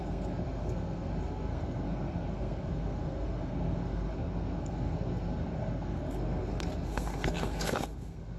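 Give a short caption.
Steady low hum of a running car, heard from inside the cabin.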